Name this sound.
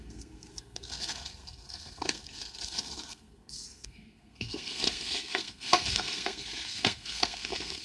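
plastic wrap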